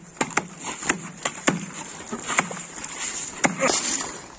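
Hand axe and steel ice chisel chopping wet lake ice to open a fishing hole: about ten irregular, sharp blows.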